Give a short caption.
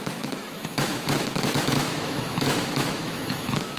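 Aerial fireworks display.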